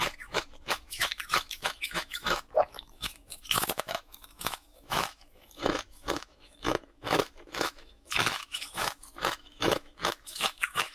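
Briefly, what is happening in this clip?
A person biting and chewing green, powdery ice: a fast, continuous run of sharp crunches and crackles.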